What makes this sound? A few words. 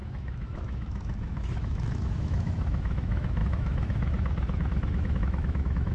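motorcycle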